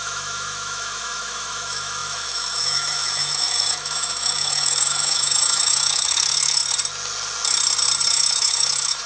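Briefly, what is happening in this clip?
Bench grinder motor humming steadily while its stone wheel grinds against a chain-saw-chain sharpening disc held on an unplugged angle grinder.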